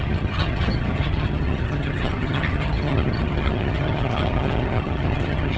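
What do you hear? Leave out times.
Vehicle driving along a rough dirt track, heard from inside the cabin: a steady low engine rumble with scattered rattles and knocks from the bumps.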